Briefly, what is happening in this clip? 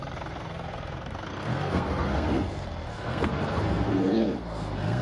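A 2009 Mahindra Bolero SLX's diesel engine idling steadily.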